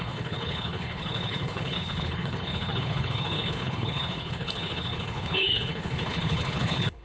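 Roadside traffic: motorcycles and other vehicles passing with their engines running, and a short horn toot about five seconds in.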